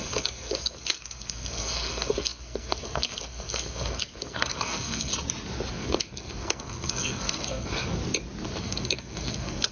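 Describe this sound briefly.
Mukbang eating sounds: a person chewing and biting into doughnuts, with many small irregular mouth clicks throughout.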